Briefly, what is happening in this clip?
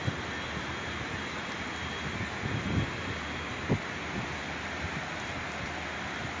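Floodwater torrent rushing through a railway station, a loud, steady noise with a few dull thumps scattered through it.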